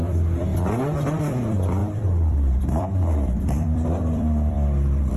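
A Honda hatchback's engine being revved, its pitch climbing and dropping back three times, then held steady at higher revs for about a second near the end.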